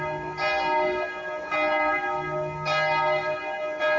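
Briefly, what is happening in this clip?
Church bells ringing a peal.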